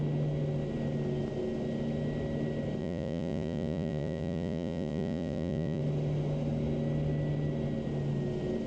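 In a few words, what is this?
turboprop aircraft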